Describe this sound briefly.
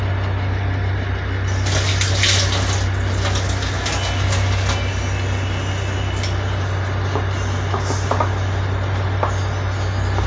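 Metal spoon stirring thick, wet vegetable-fritter batter in a glass bowl: wet squelching and sloshing, with a few light clinks of the spoon on the glass.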